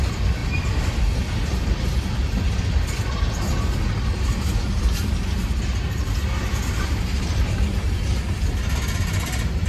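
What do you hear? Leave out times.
Freight train's open-top coal hopper cars rolling past: a steady low rumble of steel wheels on the rails, with knocks and rattles from the cars.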